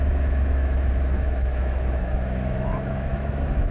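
Can-Am Spyder RT three-wheeler riding at low speed, with its engine running under a steady, heavy wind rumble on the microphone.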